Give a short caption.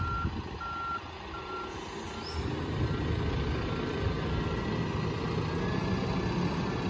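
Mack MRU garbage truck with a McNeilus rear-loader body: its natural-gas engine runs with a steady low hum.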